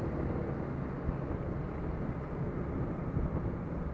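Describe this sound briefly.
Motor scooter running at road speed, its engine hum mixed with wind noise on the handlebar-mounted microphone.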